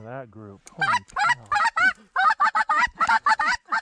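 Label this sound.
goose call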